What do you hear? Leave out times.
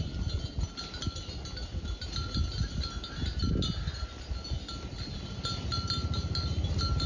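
Cowbells on grazing cattle ringing, a steady tinkling of several bells at different pitches, over a low rumble of wind on the microphone.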